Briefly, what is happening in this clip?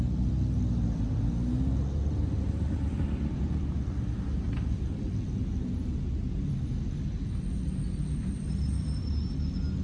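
Supercar engines (Lamborghini Huracán, Audi R8, Mercedes-AMG GT) running at low speed as the cars roll past one after another, giving a deep, steady engine drone.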